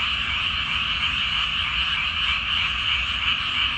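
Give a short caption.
A tremendous chorus of many frogs in a flooded rice paddy, calling all at once. The countless overlapping croaks merge into a steady, unbroken din.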